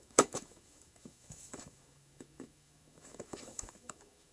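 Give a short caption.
A kitchen knife scraping and prying at a cardboard toy box, with the box being handled.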